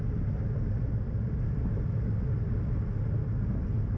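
Steady, loud wind rumble over the microphone of a bicycle-mounted camera at riding speed, mixed with road noise.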